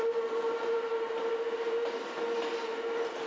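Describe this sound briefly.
Hankyu 3300 series electric train passing at low speed, its wheels clicking and clattering irregularly over rail joints and points, with a steady tone from the train underneath.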